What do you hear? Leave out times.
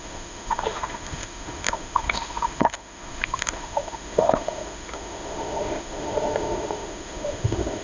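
Muffled underwater sound picked up by a submerged camera: low gurgling and dull bumps.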